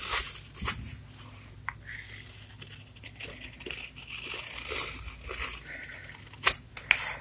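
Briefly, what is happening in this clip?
Carving knife slicing shavings off the wooden handle of a small ladle: a series of short, faint cutting strokes, about a dozen, with pauses between them.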